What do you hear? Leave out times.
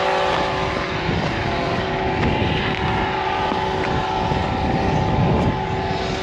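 Footsteps crunching on a stony footpath with wind buffeting the microphone, over a steady multi-tone droning hum.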